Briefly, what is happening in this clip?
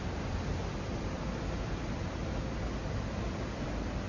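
Waterfall: a loud, steady rush of falling water with no break or change.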